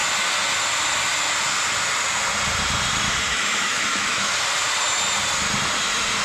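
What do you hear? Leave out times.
Titan electric drill driving a large paddle whisk through mortar in a bucket, its motor running steadily with a high whine.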